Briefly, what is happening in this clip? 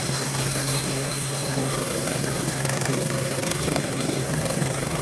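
Kazan Ansat air-ambulance helicopter running on the ground with its rotor turning, a steady loud turbine-and-rotor din from its twin turboshaft engines.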